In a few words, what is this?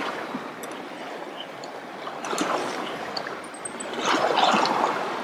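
sea waves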